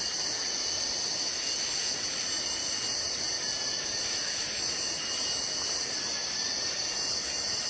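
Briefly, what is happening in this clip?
Steady, high-pitched chorus of rainforest insects droning without a break.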